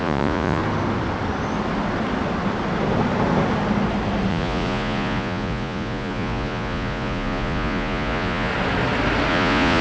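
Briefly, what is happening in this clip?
Road traffic: a steady rumble of cars at a junction.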